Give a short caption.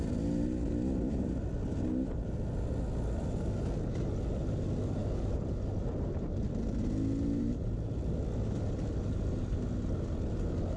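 Enduro dirt bike engine running under way on a trail, with a steady low rumble. The engine note rises and falls several times as the throttle is opened and closed.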